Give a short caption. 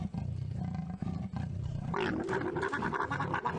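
A mating pair of leopards growling.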